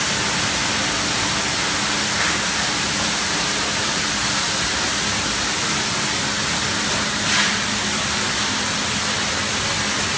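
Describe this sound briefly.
Steady rushing hiss of roastery machinery running, with a faint low hum underneath. A few brief faint knocks.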